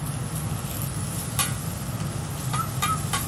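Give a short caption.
Lobster halves sizzling on a steel teppanyaki griddle as a metal spatula and fork scrape and tap against the hot plate, with several sharp clicks. A steady low hum runs underneath.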